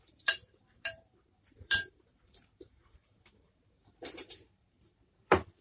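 A metal spoon clinking against ceramic bowls and plates a few times as food is served, with a soft rustle of handled food and one more knock near the end.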